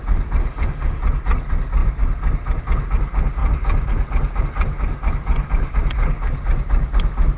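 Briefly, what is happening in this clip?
A small fishing boat's engine running steadily with a fast, even chugging pulse.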